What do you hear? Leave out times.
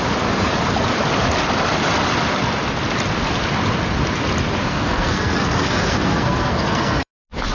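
Sea waves washing on the shore, with wind buffeting the microphone in low gusts.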